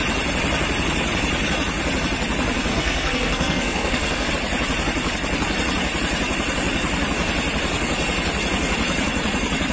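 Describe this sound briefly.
Boeing CH-47 Chinook tandem-rotor helicopter running close by: a loud, steady rush of rotor and turbine noise with a fine, rapid beat from the blades.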